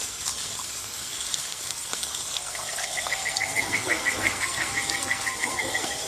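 Forest ambience: long held whistled calls that dip in pitch as they end, one ending just after the start and another from about two and a half seconds in. Over the middle runs a rapid series of short chirps, about five a second, all over a steady high insect hiss.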